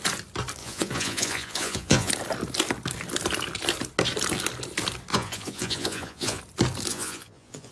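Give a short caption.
Slime being pressed, squeezed and kneaded by hand: a dense, irregular run of wet crackles and pops.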